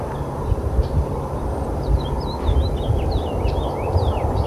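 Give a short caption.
Small birds chirping over and over, high and quick, above a steady low hum from the slowly taxiing Boeing 787-8's jet engines.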